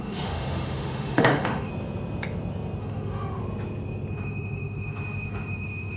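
A dark, steady drone of held tones from a film underscore. About a second in comes one sudden loud hit. The drone cuts off abruptly near the end.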